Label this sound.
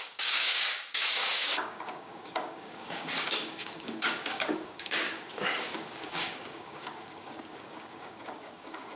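air blow gun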